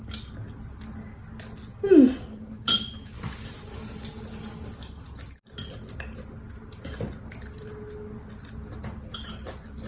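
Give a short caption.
A spoon clinking and scraping on a plate while eating, light scattered clicks over a steady low hum.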